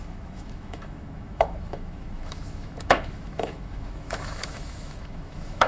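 Hands pressing and patting a paper poster flat against a whiteboard: four short sharp taps, loudest about one and a half and two and a half seconds in, with a soft rustle of paper in between.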